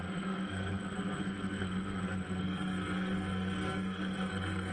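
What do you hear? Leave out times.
Motors and propellers of a camera-carrying drone giving a loud, steady hum, heard up close through the onboard camera's microphone, the pitch wavering slightly as it flies.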